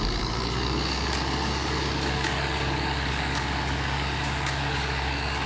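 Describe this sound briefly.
Farm tractor engine running steadily under load as it hauls a heavy log trailer through snow.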